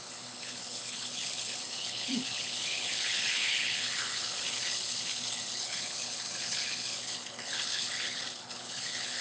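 A prime rib roast sizzling in a hot, oiled cast-iron frying pan as it is seared; the sizzle swells about two and a half to three and a half seconds in, when the meat is pressed down onto a fresh side. The gas stove's exhaust fan hums steadily underneath.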